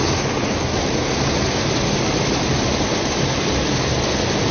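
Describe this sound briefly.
Fast river rapids rushing steadily close to the microphone, a continuous even wash of water noise.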